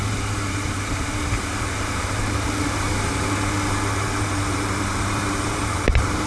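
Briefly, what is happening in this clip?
Muffled steady drone of a jump plane's engine inside the cabin.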